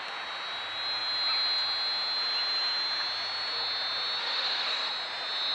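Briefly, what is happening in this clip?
Forest insect chorus.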